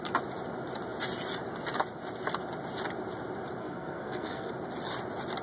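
Steady low hum of a running motor, with a few faint clicks about half a second and two seconds in.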